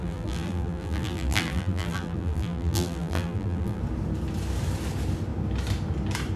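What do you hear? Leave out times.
Kitchen work: utensils and cookware clicking, knocking and clattering over a steady low hum.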